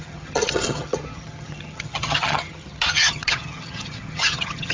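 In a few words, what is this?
pouring water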